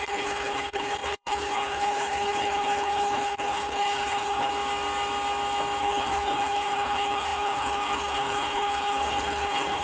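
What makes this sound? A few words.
machine hum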